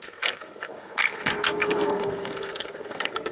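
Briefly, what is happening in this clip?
Irregular sharp clicks and snips of a hand wire crimping and stripping tool, with the small metallic rattle of wires and butt-splice connectors being handled, as one wire after another is cut, stripped and crimped into a heat-shrink butt splice. A faint steady hum runs underneath.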